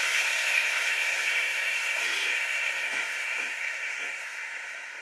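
Witschi ALC 2000 watch water-resistance tester venting its pressure chamber: a steady hiss of escaping air that fades away as the pressure drops to nearly nothing.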